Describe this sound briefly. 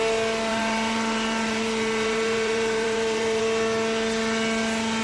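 Electric motor and hydraulic pump of a manual-tie horizontal cardboard baler running, a steady whining hum that holds one pitch throughout.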